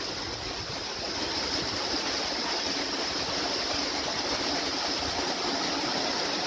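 Water flowing steadily through a jam of branches and driftwood at the edge of a slow river channel, an even rushing wash with no breaks.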